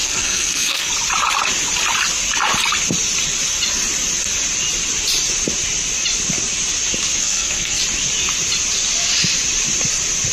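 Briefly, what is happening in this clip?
Water splashing and sloshing as hands handle and lift a mesh fish trap in a shallow stream.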